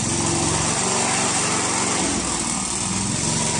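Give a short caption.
Small petrol engine of a fiber optic cable pulling machine running steadily in its fast-pull setting, as a cable is drawn through its drive belts.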